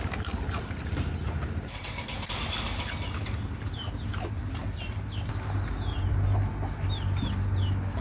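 Chicks peeping: a run of short, high, falling peeps from about three and a half seconds in, over a low steady hum, with one sharp click about two seconds in.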